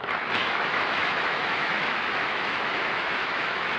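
A studio audience applauding. It breaks out suddenly, reaches full strength within about half a second, and holds steady.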